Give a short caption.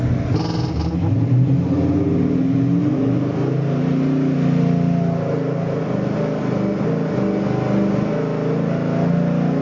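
347 cubic-inch stroker small-block Ford V8, 302-based, running on an engine dyno. It pulls up under load from idle in a steady rise in pitch to about 5,600 rpm.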